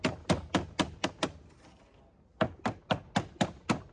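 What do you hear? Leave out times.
A plastic lead dresser beating the edge of a sheet of code 4 lead on a wooden bench to dress it over.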